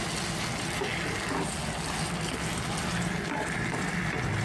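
Octopus simmering and sizzling in soy-based adobo sauce in a nonstick pan, with a spatula stirring and tapping against the pan a few times.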